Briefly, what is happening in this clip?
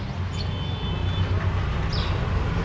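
Steady street traffic noise, a low rumble of engines.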